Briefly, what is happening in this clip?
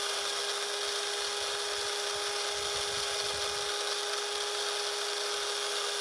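Small electric motor of a Huina 1/14 RC concrete mixer truck whining steadily as it turns the mixing drum.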